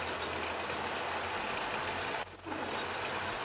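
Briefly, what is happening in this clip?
Atlas metal lathe running while a cutting tool puts a slight chamfer on the edge of the workpiece in the chuck.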